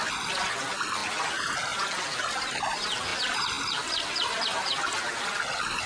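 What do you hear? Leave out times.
Shallow creek water trickling steadily, with scattered faint ticks and short chirps over it.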